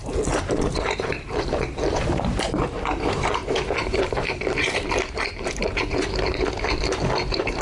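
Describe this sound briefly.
Close-miked chewing of a mouthful of food.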